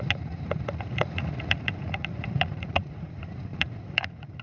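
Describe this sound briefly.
Pontoon boat running under power: a steady low rumble of motor, water and wind.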